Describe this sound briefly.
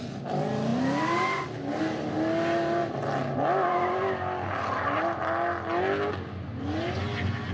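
LS3 V8 in a Nissan Silvia S14 revving hard while drifting, its pitch climbing and dropping back again and again as the throttle is worked, over the squeal of spinning tyres.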